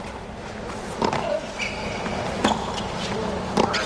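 Tennis ball struck by rackets in a rally on a hard court: the serve right at the start, then three more crisp hits about every second and a half, over a steady crowd murmur.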